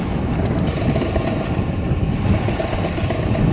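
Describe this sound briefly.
Ride noise on the Kensho SuperChair, wind buffeting the microphone over the running of the lift.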